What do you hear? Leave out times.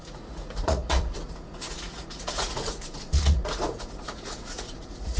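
A cardboard trading-card hobby box handled on a table, its packs being set out: a few soft thumps and scuffs.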